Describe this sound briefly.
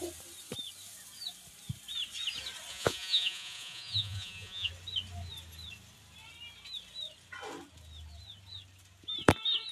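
Chickens calling: many short, high chirps repeating throughout, faint.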